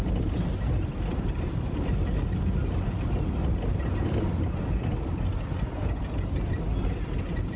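Car cabin noise while driving: a steady, loud low rumble of engine and tyres heard from inside the car.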